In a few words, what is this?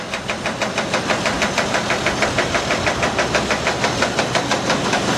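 hydraulic hammer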